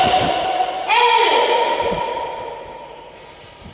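A woman's voice singing drawn-out notes, with a long held note starting about a second in and fading away near the end.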